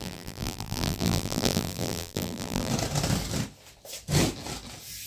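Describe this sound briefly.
Scissors cutting the packing tape along the seam of a cardboard box: a continuous slicing and scraping of blade on tape and cardboard.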